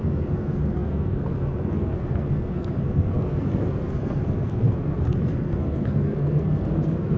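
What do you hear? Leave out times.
Low, steady rumble of street traffic.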